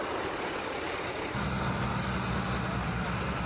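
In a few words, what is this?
tractor engine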